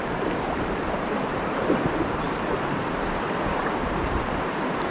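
Steady rush of a shallow river running over cobbles.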